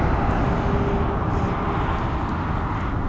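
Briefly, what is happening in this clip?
Wind buffeting the camera microphone: a steady low rumble with a thinner hiss above it.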